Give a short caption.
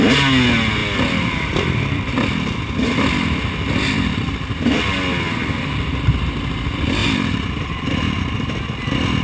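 Several motocross dirt bikes running on the starting line, engines idling with throttles blipped now and then, plus occasional knocks and rattles close to the helmet-mounted microphone.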